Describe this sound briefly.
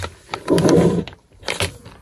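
Plastic Glico GABA chocolate bag crinkling and tearing as it is handled and opened, in several bouts of rustling.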